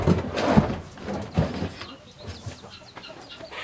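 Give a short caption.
Knocks and thumps of a blue plastic 55-gallon drum being handled and set down on a cinder block.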